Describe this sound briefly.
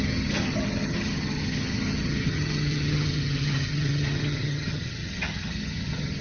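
A motor running steadily under a high hiss.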